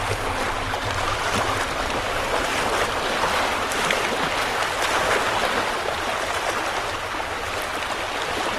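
Small waves lapping and washing over the stones and gravel at the edge of a loch, a steady rippling wash.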